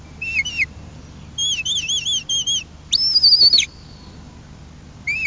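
A sheepdog handler whistling commands to his working dog. First comes a rising-and-falling note, then a few quick pips, then a run of warbling notes. A long, higher note follows about halfway through, and there are short pips near the end.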